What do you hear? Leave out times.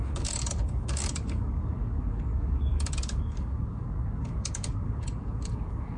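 Small hand ratchet clicking as a bolt on a motorcycle's rear brake caliper is turned. A few scattered clicks come first.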